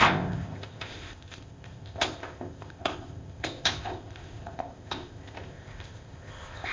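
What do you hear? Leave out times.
Rubber garage-door bottom seal being pulled sideways out of the door's bottom retainer channel.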